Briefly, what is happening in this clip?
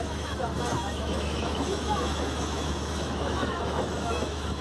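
A passenger train's wheels running over the rails and points at low speed, heard from an open coach door.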